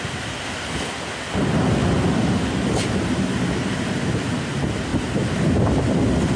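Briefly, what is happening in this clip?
Heavy rain pouring steadily in a thunderstorm.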